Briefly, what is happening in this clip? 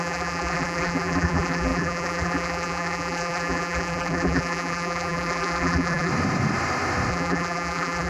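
Hyundai 215L crawler excavator's diesel engine running steadily under hydraulic load, with slow swells in level, as the machine presses its bucket into the ground and tips its tracks forward off a trailer.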